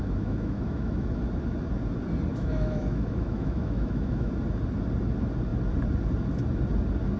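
Steady low rumble of a moving car heard from inside the cabin: tyre and engine noise while driving on a snowy highway.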